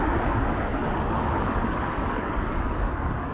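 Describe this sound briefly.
Steady city traffic noise with no clear birdsong.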